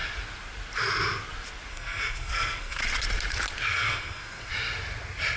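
A climber breathing hard close to the microphone, with loud exhales about every second or so, two of them louder than the rest. A few sharp clicks come around the middle.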